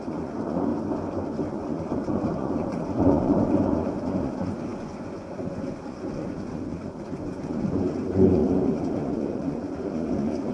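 A long roll of thunder rumbling through, swelling loudest about three and a half seconds in and again about eight and a half seconds in, then dying away near the end, with rain falling underneath.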